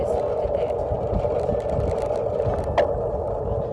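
Steady wind rush and road noise on a handheld camera microphone during a bicycle ride, with a woman talking over it and one sharp click about three seconds in.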